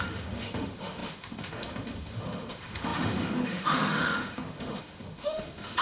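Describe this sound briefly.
A litter of vizsla puppies play-fighting, with a steady scuffle of small bodies and several short yelps and barks.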